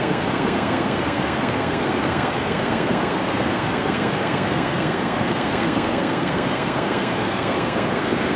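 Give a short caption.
Mountain stream rushing over rocks and small cascades, a steady even rush of water.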